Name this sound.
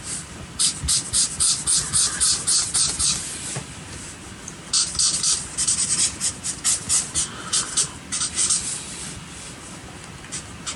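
marker pen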